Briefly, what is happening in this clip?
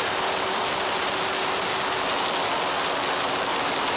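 Steady wind rush over the onboard camera of an FX-79 flying wing in cruise, with the even hum of its motor and propeller held at two steady tones underneath.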